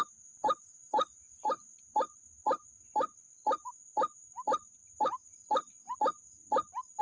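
White-breasted waterhen's harsh 'kruak' call repeated steadily, about two calls a second, with a faint steady high whine underneath.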